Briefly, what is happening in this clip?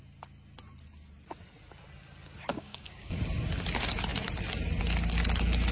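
Balloons fixed to toothpaste tubes bursting one after another under a slowly rolling car tyre.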